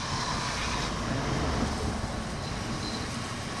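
Pressure washer spraying a thin, hard jet of water onto concrete and the rear underside of a scooter, a steady hiss without pauses.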